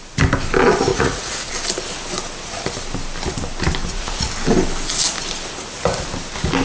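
A spatula folding egg-yolk batter into whipped meringue in a glass bowl. It makes irregular soft, wet strokes with light scrapes and taps against the glass, starting about half a second in.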